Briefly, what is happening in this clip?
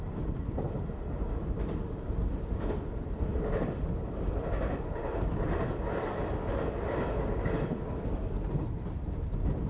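JR 381 series limited express train running at speed through a tunnel, heard from inside the front car: a steady, even noise of wheels on rail and running gear.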